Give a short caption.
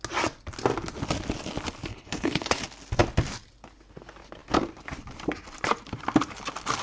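Crinkling and tearing of packaging, with handling clicks, as a box of Donruss Optic trading cards is opened and its foil packs are taken out.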